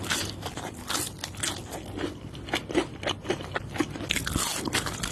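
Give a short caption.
Close-miked eating: bites into a burger and crisp curly fries, with many sharp crunches and chewing.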